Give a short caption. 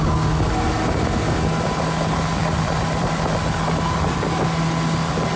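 A motorboat engine running steadily while towing a wakeboarder, with the rush of the boat's wake and wind on the microphone.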